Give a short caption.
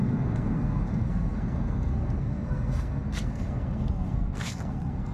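A motor vehicle's rumble fading away as it passes and recedes.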